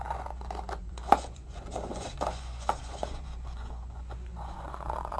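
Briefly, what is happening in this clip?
Scissors cutting short slits into folded cardstock: a few crisp snips.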